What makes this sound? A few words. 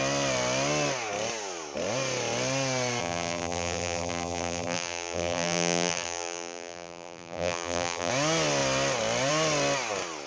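chainsaw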